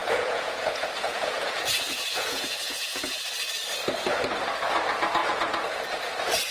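Ox-driven Persian wheel (rahat) water lift running: a steady hissing rush with rapid clattering from its gearing, swelling louder about one and a half seconds in and again near the end.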